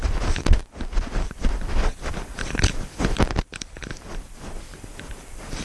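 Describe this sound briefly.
A camera worn on a cat rubbing and knocking against its fur and mount as the cat moves over rubble and dry brush, with irregular rustling and crunching and a few sharp knocks.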